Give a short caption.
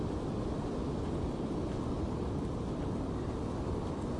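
Wind buffeting the microphone in a steady rumble over the wash of heavy surf.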